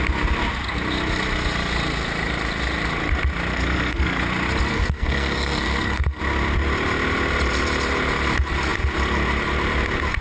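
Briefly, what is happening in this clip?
Kart engine heard from a camera mounted on the kart, its revs rising on the straights and falling into the corners over and over.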